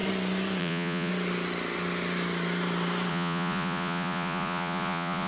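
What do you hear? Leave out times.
Pulling tractor's diesel engine running flat out under full load as it drags the weight sled, a loud steady engine note over heavy exhaust noise.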